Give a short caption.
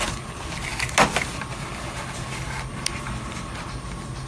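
Clicks and knocks of a plastic phone VR headset being handled, its parts moved and a smartphone fitted into its front tray. The clicks are sharp and separate, about half a dozen.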